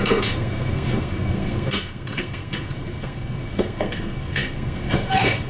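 Kitchenware being handled: a series of light clinks and knocks at irregular intervals, the loudest about five seconds in with a short ring.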